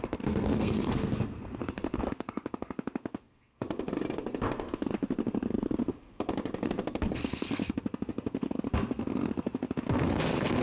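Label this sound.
machine gun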